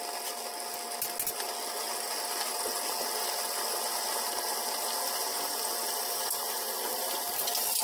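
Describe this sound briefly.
Batter-coated fish fillets frying in oil in a pan covered with a glass lid.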